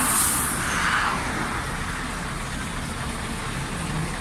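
Heavy diesel truck engine idling steadily, with a brief hiss in the first second.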